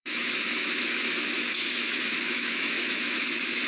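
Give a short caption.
Steady drone of nearby vehicle engines and road traffic, with a low engine hum, cutting out briefly several times.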